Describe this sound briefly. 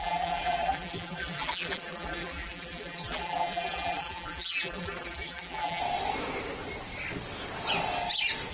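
Sparrows chirping.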